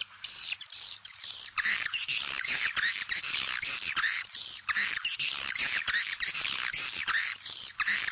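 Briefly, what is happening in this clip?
A flock of edible-nest swiftlets calling: dense, rapid high-pitched twittering and chattering, the kind of call recording played to lure swiftlets into nesting houses.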